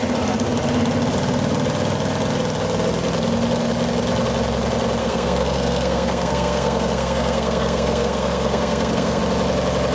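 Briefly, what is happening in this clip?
Modified 4x4 pulling truck's engine running loudly and steadily.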